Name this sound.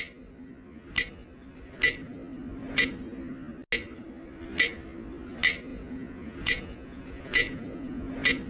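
ticking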